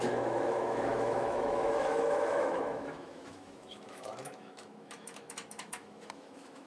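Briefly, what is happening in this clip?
Elevator car doors sliding open.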